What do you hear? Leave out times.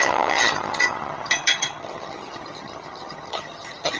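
Mortar being worked by hand with a trowel on concrete blocks: irregular scrapes of the blade on mortar and block, with sharp metallic clinks, some ringing briefly.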